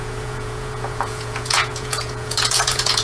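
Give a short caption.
Typing on a computer keyboard: a few single keystrokes.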